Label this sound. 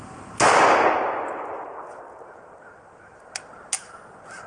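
pistol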